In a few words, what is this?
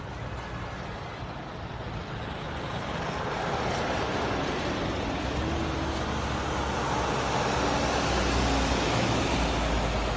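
vehicle engine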